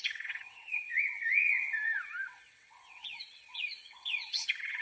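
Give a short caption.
Songbirds singing.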